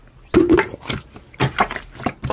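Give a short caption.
Clear slime being stretched, folded and squished by hand, giving irregular wet clicks and pops.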